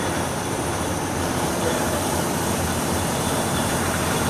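Volvo B6BLE single-deck bus heard from inside the saloon while under way: a steady mix of engine running and road noise.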